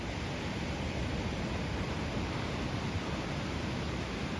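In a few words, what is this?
ocean surf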